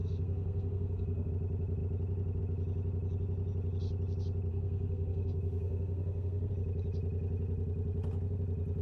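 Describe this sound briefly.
Yamaha R7's 689 cc parallel-twin engine through a Toce full-system exhaust, holding a steady note while the bike is ridden.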